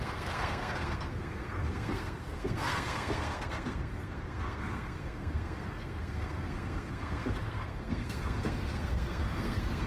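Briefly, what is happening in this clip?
Loaded coal hopper cars rolling past on the rails.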